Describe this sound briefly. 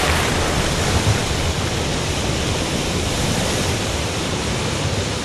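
Sea ambience: an even wash of small waves on the shore, slowly fading.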